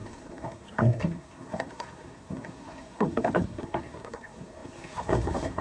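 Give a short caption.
Irregular clicks, knocks and scrapes of hands and tools working a spin-on diesel fuel filter loose in a cramped compartment under a boat's deck, with louder clusters of knocks now and then.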